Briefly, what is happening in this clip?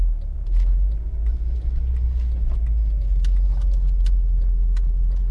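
Cabin sound of a 2007 Honda Civic Type R (FD2) under way: the 2.0-litre four-cylinder VTEC engine, breathing through a Mugen intake and exhaust, and the road noise make a steady low rumble.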